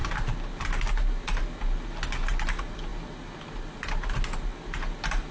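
Typing on a computer keyboard: several quick bursts of keystrokes with short pauses between them, as shell commands are typed and entered. A low hum runs underneath.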